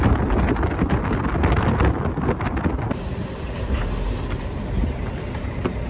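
Road vehicle driving: a steady low rumble with continual small rattles and knocks.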